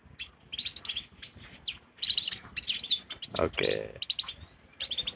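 Caged domestic canaries chirping and twittering in quick short notes, with a few rising and falling whistled glides. A short lower sound stands out a little past halfway.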